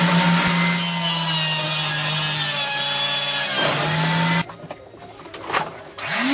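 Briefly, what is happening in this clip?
Table saw running and ripping strips of laminate flooring, a steady motor hum under the cutting noise.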